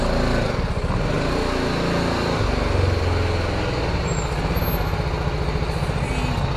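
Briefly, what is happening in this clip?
BMW G310GS motorcycle's single-cylinder engine running at low speed.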